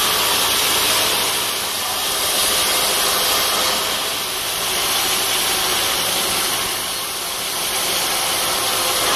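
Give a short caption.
Band sawmill machinery running.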